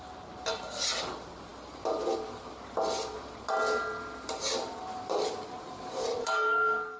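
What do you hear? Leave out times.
A metal slotted spatula scrapes and clangs against a thin metal wok while stirring chicken in a sauce, over a faint simmer.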